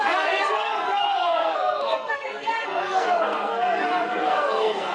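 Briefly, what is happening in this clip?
Several voices shouting and chattering on and around a football pitch: players and spectators calling out over one another.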